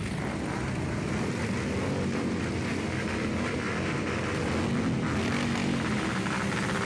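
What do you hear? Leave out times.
A string of heavy cruiser motorcycles riding slowly past one after another. The engines rumble steadily.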